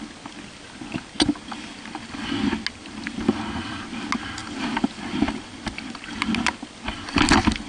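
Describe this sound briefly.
Paddling a plastic sit-on-top kayak: the paddle sweeps through the water in repeated swishing strokes, with sharp knocks and clicks scattered between them.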